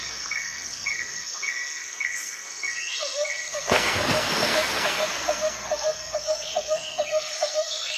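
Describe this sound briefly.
Several birds calling over a steady insect drone.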